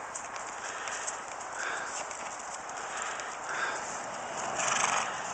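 Horse hooves at a walk on dry grass and dirt, an uneven clopping that grows louder near the end.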